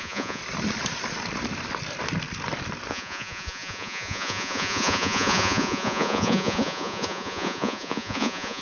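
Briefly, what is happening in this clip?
Mountain bike riding down a rough trail: tyres rolling over dirt and rock.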